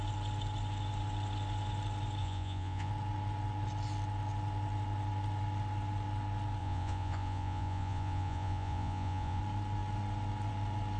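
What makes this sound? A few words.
milling machine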